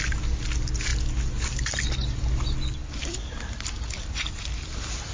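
A small hand trowel scraping and scooping wet, muddy sand back into a dug hole: a run of short gritty scrapes and clicks. After about three seconds it gives way to a few faint clicks.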